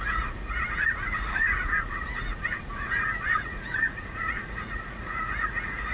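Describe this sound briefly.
Snow geese calling: a dense chorus of short, high calls, many overlapping, with no pause.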